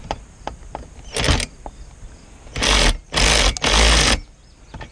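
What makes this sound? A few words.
cordless ratchet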